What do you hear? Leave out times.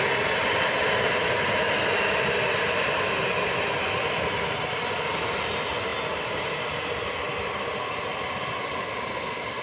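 Twin Williams FJ44 turbofan engines of a Cessna Citation CJ1 business jet running at low power on the ground, a steady jet whine and hiss. In the latter part several high whining tones slide down in pitch as the sound slowly eases off.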